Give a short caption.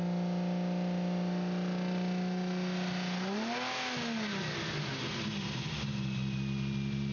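Honda S2000's four-cylinder engine being revved by hand at the throttle.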